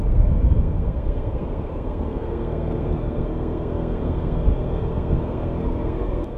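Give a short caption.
Yamaha XMAX 300 scooter's single-cylinder engine running on the move, under wind buffeting on the helmet-mounted microphone.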